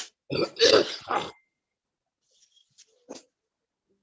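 A person's throat noises: a quick run of short, rough bursts between about half a second and one and a half seconds in, then a faint click near the end.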